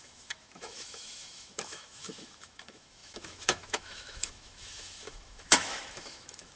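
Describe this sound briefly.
Irregular sharp clicks and plastic knocks as hands pry the Subaru WRX STI's plastic front-fender duct panel loose from its retaining clips.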